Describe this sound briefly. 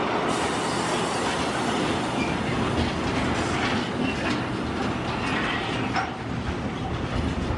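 An ex-DR V100-class (BR 201) diesel-hydraulic locomotive passes close by with its engine running.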